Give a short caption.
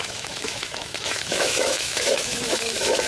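Curry paste sizzling in hot oil in an aluminium pot, with faint scattered crackles.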